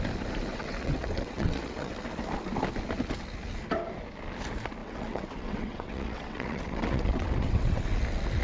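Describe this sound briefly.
Mountain bike rolling down a rough dirt trail: tyres crunching over stones and the bike rattling, with wind on the microphone.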